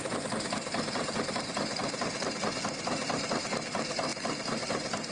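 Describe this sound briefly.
The twin steam engines of a quarter-scale live steam logging donkey are running with a rapid, even beat.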